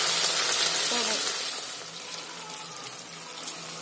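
Cut idli pieces deep-frying in hot oil in a kadai: a loud, steady sizzle from pieces just dropped in, easing off after about two seconds as the oil settles.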